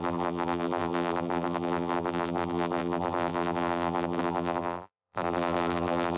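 Steady in-flight cabin noise of a Boeing 737-800 airliner with CFM56-7B engines: an even rush of airflow and engine noise heard from a front-row window seat. About five seconds in it fades out and drops away for a moment, then comes back at once.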